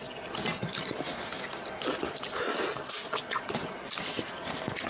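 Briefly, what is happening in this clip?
Close-miked eating sounds: a person biting and chewing cooked head meat pulled off the bone by hand, in short, irregular wet clicks and bursts.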